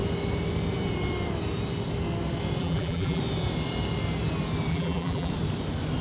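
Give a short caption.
Radio-controlled model helicopter in flight: a high motor and rotor whine that slides up and down in pitch.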